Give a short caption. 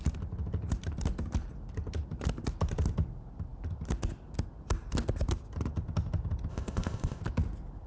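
Typing on a computer keyboard: irregular runs of key clicks, with a few sharper, louder keystrokes.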